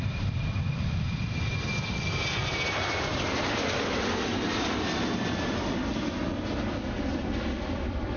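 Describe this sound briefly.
Boeing 737-800's CFM56-7B turbofans at takeoff thrust on the takeoff roll: a steady high whine over a low rumble.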